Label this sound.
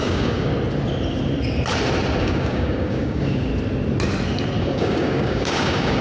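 badminton racket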